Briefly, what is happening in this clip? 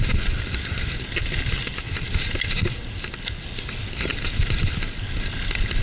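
Mountain bike riding down a dirt forest trail, heard from a camera mounted on the rider: a continuous rumble and rattle of tyres and bike over the rough ground, broken by sharp knocks from bumps.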